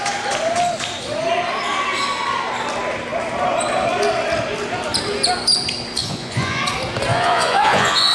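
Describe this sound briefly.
A basketball bouncing on a hardwood gym court during live play, with repeated sharp ball impacts. Players and spectators shout indistinctly, and the sound echoes around the large hall.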